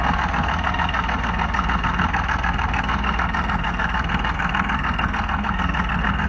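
A 5.9L Cummins inline-six turbo-diesel in a second-generation Dodge Ram idling steadily, with a fast, even pulse.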